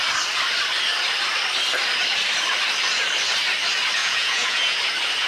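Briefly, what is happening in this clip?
Steady din of a large egret colony, many birds calling at once.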